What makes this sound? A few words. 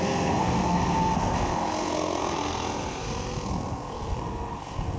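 model airplane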